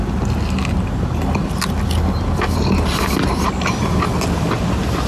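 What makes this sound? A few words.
chewing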